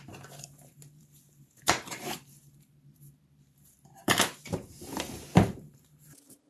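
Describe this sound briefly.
Needle file rasping on the cast-metal body of a pencil sharpener held in a bench vise.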